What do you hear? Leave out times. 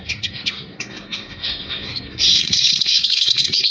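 Caged lovebirds chattering: fast, high, scratchy chirps in quick runs.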